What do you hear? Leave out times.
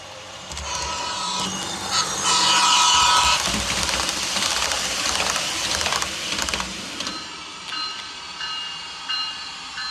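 TCS WOWSound ACS-64 sound decoder playing electric-locomotive sounds through the model's speaker. First comes a loud rushing run-up with short tooting tones.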